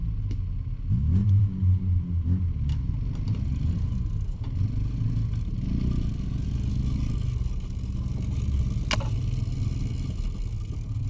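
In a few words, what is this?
motorcycle engine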